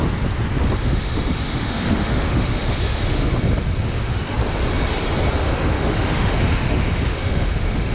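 Steady wind buffeting the microphone, loud and low, over the wash of surf.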